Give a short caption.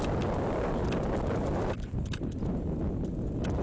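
Mountain bike rattling over a rough rocky downhill trail at speed, with wind blasting the microphone: a loud, continuous rumble with rapid clicks and knocks from the bike's chain and frame.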